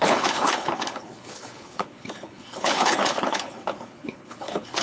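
Recoil starter of a John Deere push mower pulled three times, about two seconds apart, each pull a second-long whirr of the cord and the engine turning over without firing. The spark plug is out of the engine and grounded to the carburetor for a spark test.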